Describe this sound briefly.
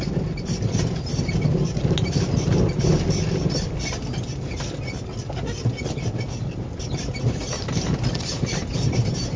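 Vehicle driving over a rough dirt road, heard from inside the cabin: the engine keeps up a steady low drone while the body rattles and clicks over the bumps.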